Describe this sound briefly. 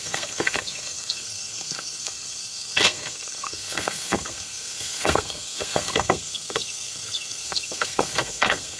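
Irregular knocks and clicks, a few of them sharp and loud, over a steady high insect drone.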